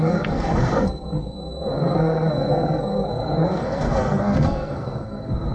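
The 1/10-scale RGT Rescue LC70 RC crawler's electric motor and gearbox whining under load as it crawls over rocks, the pitch wavering with the throttle. The audio is played at half speed, so the whine sounds deep. There is a single sharp knock about four seconds in.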